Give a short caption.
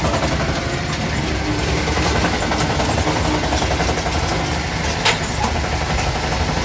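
Yağmur YET 510 patpat (two-wheel tractor) engine running steadily under a load of more than a ton of stones, straining. A few sharp knocks come from the leaf springs striking under the weight on the rough track.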